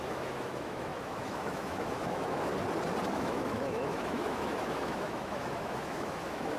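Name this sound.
waves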